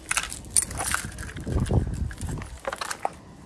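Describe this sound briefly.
Light metallic jangling and clicking with clothing rustle as the phone is handled and carried.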